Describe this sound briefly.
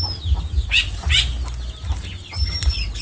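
Young zebra doves fluttering their wings in repeated quick bursts as they jostle to feed from a hand-held feeder. A few short high squeaks come in between.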